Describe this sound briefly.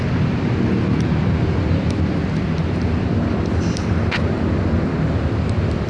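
Steady low outdoor rumble.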